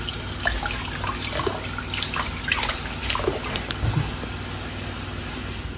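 Kitchen faucet running in a steady stream into a bowl of water, with small splashes as raw chicken pieces are rinsed and handled under it.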